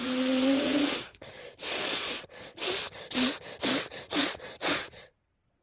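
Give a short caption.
A boy burping.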